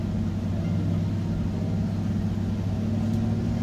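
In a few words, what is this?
boat engine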